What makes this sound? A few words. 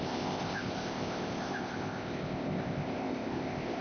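ocean waves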